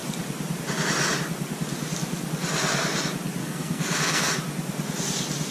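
A person blowing short puffs of breath onto wet acrylic pour paint to push it across the canvas: about five airy puffs, each under a second, over a steady low hum.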